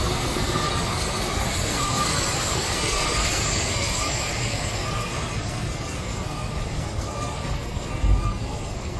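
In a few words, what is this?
reversing alarm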